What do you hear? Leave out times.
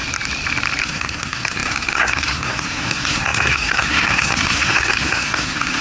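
Dense, steady crackling hiss of skiing in wind and snow, picked up through an action camera's housing.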